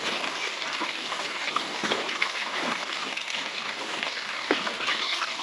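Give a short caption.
Small mountain stream or spring trickling and splashing steadily, with scattered sharp clicks and knocks over it.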